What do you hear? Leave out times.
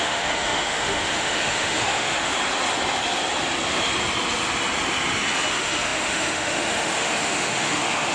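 Airbus A400M's four TP400 turboprop engines and eight-bladed propellers running as the aircraft taxis along the runway: a steady engine and propeller noise.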